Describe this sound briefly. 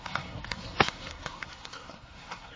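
Training-ground sounds.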